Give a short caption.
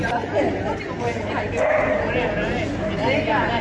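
Indistinct chatter of several people's voices talking.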